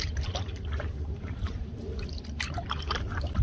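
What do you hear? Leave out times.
Canoe paddling: faint water splashes and drips from a wooden paddle, heard as scattered small ticks over a steady low rumble.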